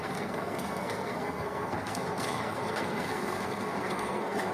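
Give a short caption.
5-inch gauge miniature train running on its track, heard from aboard the riding car.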